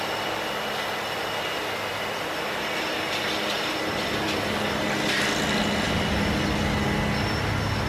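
Diesel locomotive's engine running as the loco moves off slowly, a steady hum that grows louder through the middle. Near the end, a heavy low rumble of wind buffets the microphone.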